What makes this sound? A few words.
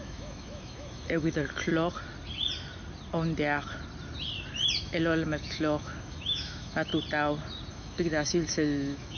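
bird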